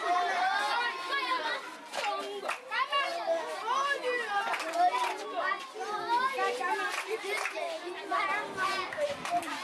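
A group of children laughing, shouting and chattering excitedly all at once while they play, with a few sharp hand claps among the voices.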